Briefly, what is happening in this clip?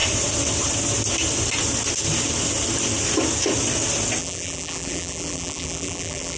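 Onion and whole spices frying in hot oil in a pot, with stirring.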